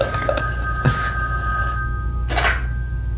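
A corded landline telephone ringing, faint and steady, in a film trailer's soundtrack.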